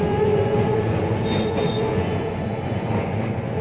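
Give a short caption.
An electric city tram running on its rails: a rumble with a steady whine that wavers slightly in pitch.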